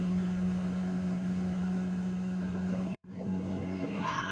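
Suzuki outboard motor running steadily under way, a constant engine hum with wind on the microphone. The sound cuts out for an instant about three seconds in, then the engine hum carries on.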